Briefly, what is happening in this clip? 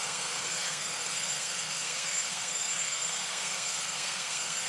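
Sikorsky VH-3D Sea King helicopter (Marine One) sitting on the ground with its turbine engines running: a steady rushing noise with a thin, high, unchanging whine.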